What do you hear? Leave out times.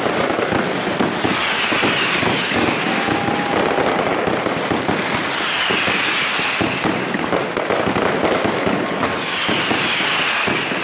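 Mascletà firecracker barrage with aerial fireworks: a continuous, dense crackle and banging of exploding firecrackers.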